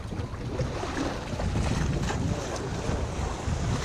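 Wind buffeting the microphone over water sloshing and splashing around a small wooden boat, a steady rumbling wash with no let-up.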